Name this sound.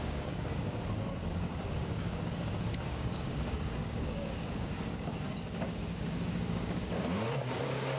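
car engine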